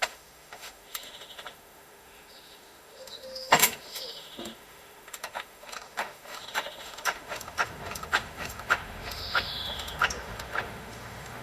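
Trolley jack being pumped by its long handle to lift the rear of a car: a run of irregular clicks and metallic knocks from the jack's pump and lifting arm, with one louder knock about three and a half seconds in.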